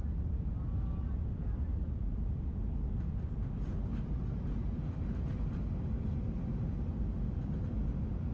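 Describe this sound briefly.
Steady cabin noise inside an Airbus A319 airliner in flight: the deep, even rumble of the jet engines and rushing air heard from a window seat.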